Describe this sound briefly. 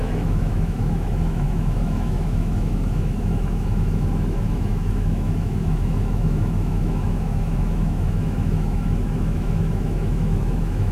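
Steady low rumble and hum of a sleeper train heard inside its compartment.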